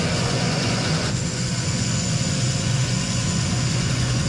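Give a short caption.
Helicopter running close by: a steady rotor and engine rumble, with a turbine whine that climbs slowly in pitch.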